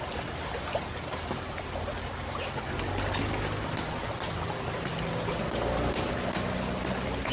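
Wood campfire crackling, with sharp irregular pops and snaps that come more often in the second half, over a steady trickling hiss.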